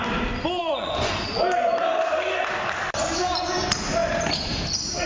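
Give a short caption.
Basketball game in a gym: a basketball bouncing on the hardwood court again and again, mixed with the players' voices.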